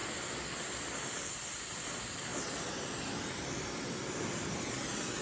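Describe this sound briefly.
Brazing torch flame hissing steadily as it heats a copper refrigerant line joint at the indoor coil, growing louder and softer as the flame is worked around the joint.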